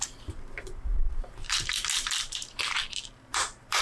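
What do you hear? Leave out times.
Plastic packaging crinkling and rustling as it is handled, with irregular knocks of small objects being set down on a table.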